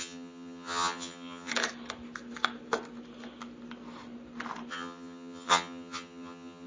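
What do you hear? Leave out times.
Hard plastic toys handled on a wooden table.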